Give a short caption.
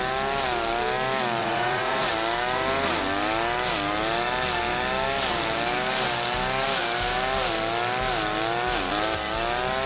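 Brush cutter fitted with a shredder blade.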